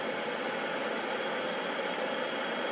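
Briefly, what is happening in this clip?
Air Tractor agricultural plane's Pratt & Whitney PT6A turboprop taxiing in.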